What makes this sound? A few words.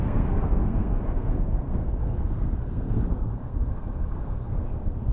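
wind noise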